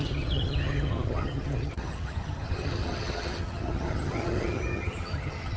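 Outdoor ambience: birds chirping now and then over a steady low rumble.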